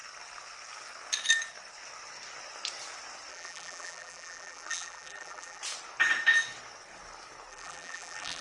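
Sugar syrup made with ghee and milk boiling steadily in a non-stick frying pan, a continuous fizzing bubble. A metal spoon clinks against the pan a few times as spoonfuls of yogurt go in. The loudest clink comes about six seconds in.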